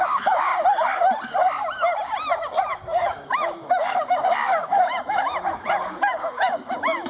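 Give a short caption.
A chorus of animal calls: many short rising-and-falling hoots overlap without pause, several voices calling at once.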